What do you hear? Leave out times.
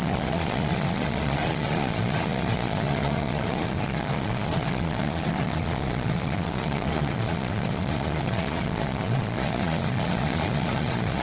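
Steady loud roar of a glass factory floor with running furnaces, with a constant low hum underneath.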